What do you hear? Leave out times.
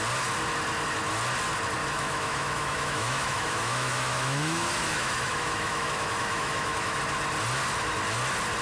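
1977 Arctic Cat Panther 5000 snowmobile's two-stroke engine running on the move under a loud, steady rush of noise.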